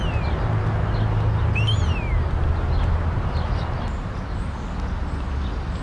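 Two bird calls, each a whistle that rises and then falls, about two seconds apart, with fainter chirps later. A steady low rumble runs underneath.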